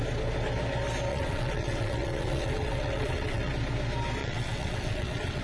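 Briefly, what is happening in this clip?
Tractor engine running steadily at close range while its front loader works.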